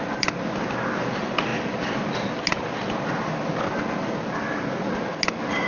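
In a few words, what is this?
computer mouse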